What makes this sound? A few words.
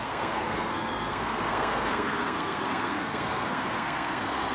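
siren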